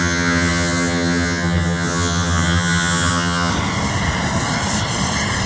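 Turbine engine of a large radio-controlled model jet running steadily as the plane climbs vertically, a loud, even rushing whine, its pitch beginning to fall near the end.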